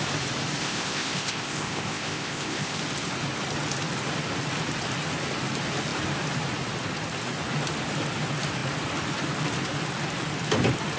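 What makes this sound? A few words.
rain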